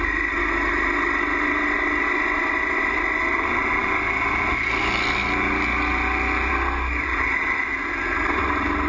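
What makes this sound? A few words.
motorcycle engine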